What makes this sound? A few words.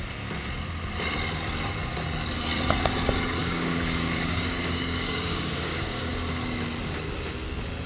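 tractor engine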